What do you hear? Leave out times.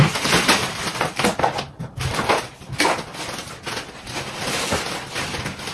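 Irregular clatter, knocks and rustling of small children gathering up plastic toys on a tiled floor.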